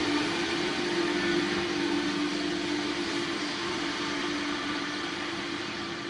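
A train passing out of sight, its rumble and rail noise fading steadily as it draws away, with a steady low hum underneath.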